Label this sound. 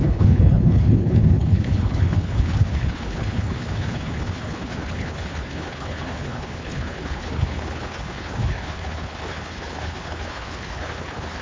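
thunderstorm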